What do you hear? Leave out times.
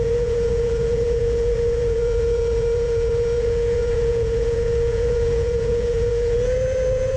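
64mm electric ducted fan on a 4S battery whining steadily, heard from a camera on the model jet with heavy wind rush over the airframe.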